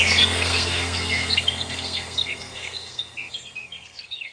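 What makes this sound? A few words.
house sparrow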